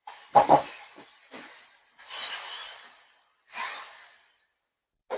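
Steel spatula scraping and clinking against a metal kadhai as marinated raw chicken pieces are stirred and turned, in about five separate strokes with one longer scrape near the middle.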